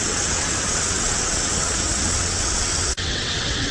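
Steady, even hiss of outdoor ambience. About three seconds in there is an abrupt cut, after which the high part of the hiss is weaker.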